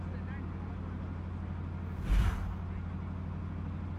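Outdoor ground ambience: faint distant voices over a steady low hum, with one short loud rush of noise about two seconds in.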